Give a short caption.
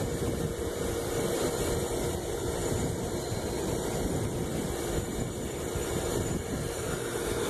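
Large rooftop air-conditioning unit running.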